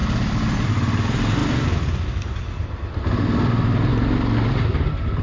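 Royal Enfield Himalayan's single-cylinder engine running, freshly started after standing for 20 days, as the bike rides off. It gets louder a little past halfway.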